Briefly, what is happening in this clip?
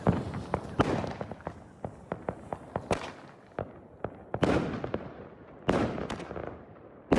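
Pyrofactory Color Thunder King firework going off.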